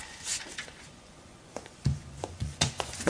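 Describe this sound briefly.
Scattered soft clicks and knocks.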